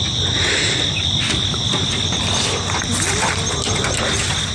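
Steady high-pitched insect chorus, crickets trilling, with a fainter evenly pulsing chirp above it. Scattered soft clicks and taps run through it.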